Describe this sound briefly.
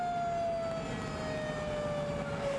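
Fire truck siren on a responding rescue-engine, over the truck's engine and road noise.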